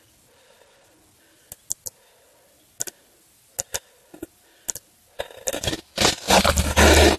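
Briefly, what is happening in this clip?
Haro Flightline 26-inch mountain bike rolling down a gravel trail: scattered short rattles and clicks from the bike, with near-quiet gaps between.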